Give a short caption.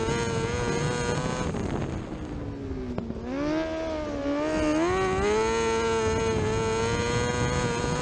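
A 600cc micro sprint car's motorcycle engine at racing speed, heard from the cockpit. The engine note climbs as the car accelerates.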